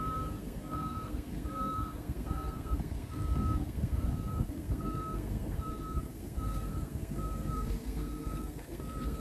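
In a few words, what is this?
reversing alarm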